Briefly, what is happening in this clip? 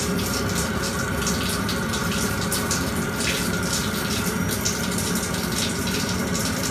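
Water running steadily through a Worcester Greenstar combi boiler's pipework with the mains on and a hot tap open, as the newly fitted flow adaptor is tested for leaks.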